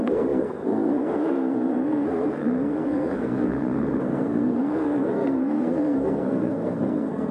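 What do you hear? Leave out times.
Off-road dirt bike engine running hard on a trail, its pitch rising and falling with the throttle.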